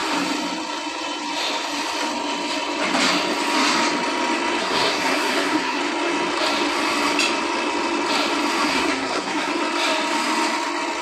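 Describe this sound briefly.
Automatic cotton wick making machine running, a steady motor hum with a thin constant whine.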